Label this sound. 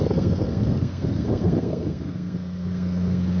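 combine harvester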